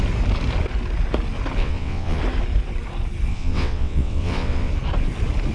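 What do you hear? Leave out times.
Wind buffeting a chest-mounted camera's microphone as a mountain bike descends a dirt singletrack at speed, a heavy steady rumble. Frequent sharp clicks and knocks from the bike running over bumps come through it.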